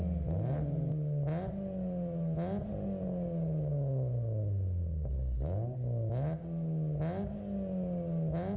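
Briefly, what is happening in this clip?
Mitsubishi Lancer's four-cylinder engine breathing through a full aftermarket exhaust with dual exits.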